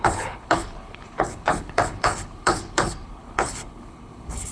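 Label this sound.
chalk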